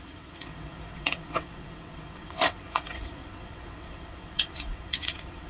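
Scattered light clicks and taps from small RC car parts being handled, with one sharper knock about two seconds in.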